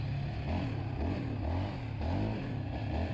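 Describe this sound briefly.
Yamaha Raptor 700R sport quad's single-cylinder engine, fitted with an aftermarket Monster exhaust, running under throttle while riding, its pitch rising and falling as the throttle opens and closes.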